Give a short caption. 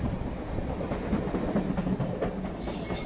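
Freight train of flatcars loaded with welded ribbon rail rolling past, steel wheels rumbling and clicking over the rails.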